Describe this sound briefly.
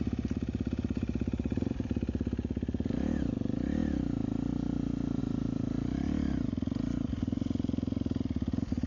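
Dirt bike engine running at a low, steady pulse, with a few short revs that rise and fall.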